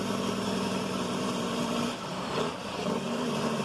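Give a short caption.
Semi-truck diesel engines. First a steady engine drone heard from inside the cab.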